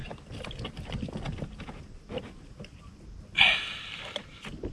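Small knocks and rustles of hands handling a caught fish and fishing gear on a plastic kayak, with a short breathy hiss about three and a half seconds in.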